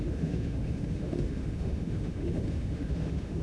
Sound effects > Objects / House appliances
dishwasher-running-close
A sound of dishwashed running from a close distance. Recorded with Zoom H6 and SGH-6 Shotgun mic capsule.